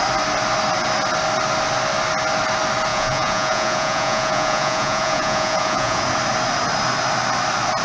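Canister vacuum cleaner running steadily as its hose and floor nozzle are worked over a concrete floor, a continuous rushing suction noise with a faint steady whine.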